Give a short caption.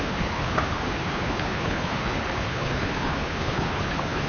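Heavy rain falling steadily: an even hiss with scattered individual drop ticks.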